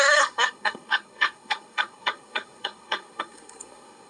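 A woman laughing hard: one loud high whoop, then a run of short "ha" bursts, three or four a second, that trail off and grow fainter.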